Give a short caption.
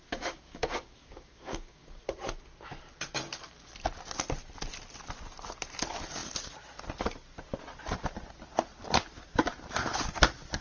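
Plastic shrink wrap being torn off Panini Mosaic mega boxes and crumpled, with the cardboard boxes and foil card packs handled: an irregular run of crinkling, tearing and crackling.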